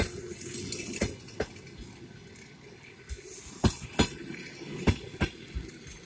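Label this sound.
train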